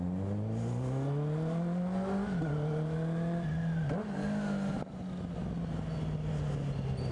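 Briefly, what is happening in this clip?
Motorcycle engine heard from the bike as it rides off.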